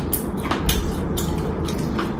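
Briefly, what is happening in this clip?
Juice poured from a bottle into a glass mug, the liquid splashing in, with scattered clicks and taps of the bottle and glass.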